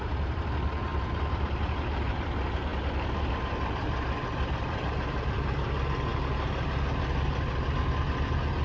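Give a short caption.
Big-rig semi-truck diesel engines idling, a steady deep engine note.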